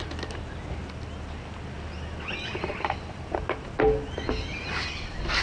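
A handful of sharp clicks and knocks from a plastic container and lid being handled on a wooden board, the loudest about four seconds in. Faint bird chirps sound in the background.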